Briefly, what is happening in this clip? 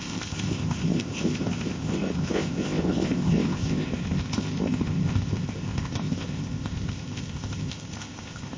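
Low rumble of wind and motion noise on the microphone while moving along a paved lane.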